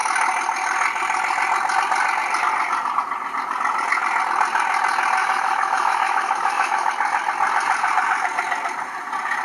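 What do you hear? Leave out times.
Sampled diesel engine sound of a Ruston-engined Class 37 locomotive, played by a Loksound V4 DCC sound decoder through the small speaker of a model locomotive.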